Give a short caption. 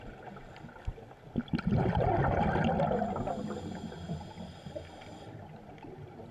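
Scuba diver breathing through a regulator underwater.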